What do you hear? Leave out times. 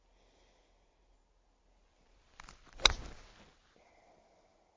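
A golf club swung and striking the ball off the fairway: a short swish.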